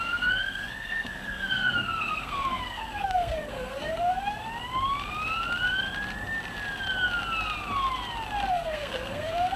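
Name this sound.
siren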